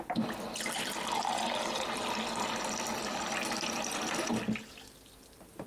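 Countertop water dispenser running a steady stream of water into a drinking glass for about four seconds. There are short glass knocks as the glass is set on the drip tray at the start, and a louder knock as it is lifted away when the flow stops.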